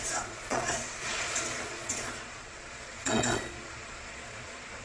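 Metal spatula scraping and stirring a thick onion-tomato masala paste in a metal kadai as it is fried down, several short scrapes in the first two seconds. About three seconds in come two sharp metallic knocks of the spatula against metal, with a short ring.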